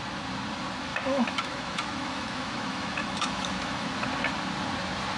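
A handful of sharp metallic clicks and clinks from a ratchet wrench and socket being worked on a bolt in a car's engine bay, spread out irregularly, over a steady background hum.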